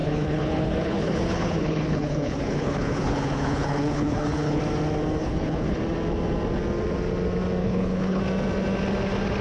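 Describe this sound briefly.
Raket 120 two-stroke kart engine running under changing throttle, its pitch rising and falling with speed.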